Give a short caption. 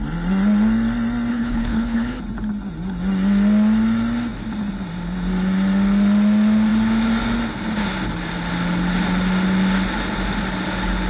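Mitsubishi Lancer Evolution VIII's turbocharged four-cylinder, on a straight-through exhaust with no silencers, accelerating hard through the gears.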